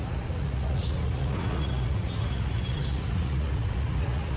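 Outdoor ambience: a steady low rumble of road traffic, with a few faint high chirps now and then.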